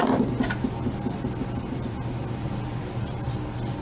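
A short knock about a tenth of a second in, as a small plastic liquid-glue bottle is set down on a tabletop, then quiet room tone with a faint low hum.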